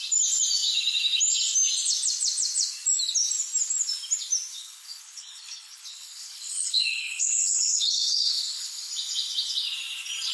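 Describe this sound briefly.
Songbirds chirping and trilling.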